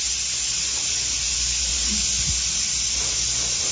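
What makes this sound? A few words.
hiss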